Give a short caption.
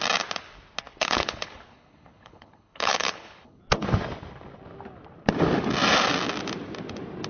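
Aerial fireworks going off in quick succession.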